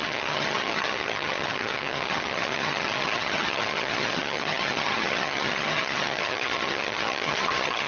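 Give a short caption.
Creek water flowing steadily.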